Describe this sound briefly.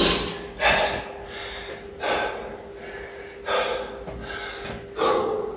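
A man breathing hard and gasping for air, out of breath after a long set of two-pump burpees.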